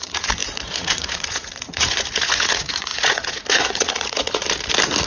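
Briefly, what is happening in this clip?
Foil wrapper of a Panini Mosaic football card pack being torn open and crinkled by hand.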